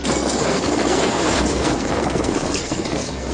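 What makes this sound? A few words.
wind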